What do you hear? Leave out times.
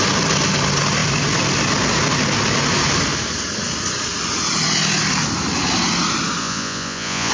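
Diesel engines of heavy self-loader trucks carrying excavators, running steadily as the trucks drive past one after another; the level dips briefly a few times between passes.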